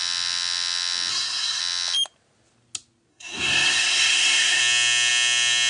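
Two cordless hair trimmers run one after the other, a Kemei KM-I32s and a green trimmer. The first buzzes steadily and switches off about one and a half seconds in, then there is a click. The second starts with a brief rising whine as its motor spins up and settles into a steady, slightly louder buzz at a different pitch.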